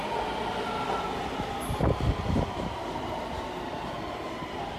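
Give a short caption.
Taipei Metro C321 train braking into a station.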